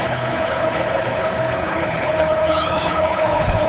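Steady stadium background ambience: a constant hum over a low noise bed, with no distinct event apart from a faint short sound about three seconds in.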